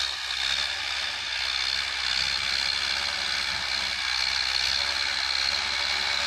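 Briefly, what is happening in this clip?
Massey Ferguson 185 tractor's four-cylinder diesel engine running with a rattling, mechanical clatter, growing steadily louder as the tractor drives closer.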